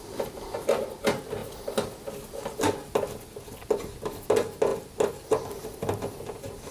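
Hand screwdriver undoing screws in the metal top panel of a Rangemaster cooker: irregular small clicks and scrapes of the tip in the screw heads, one or two a second.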